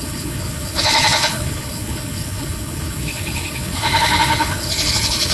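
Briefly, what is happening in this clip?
Goats bleating: four quavering bleats.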